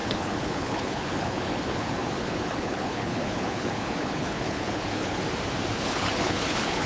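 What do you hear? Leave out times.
Steady rushing road and wind noise of a moving car.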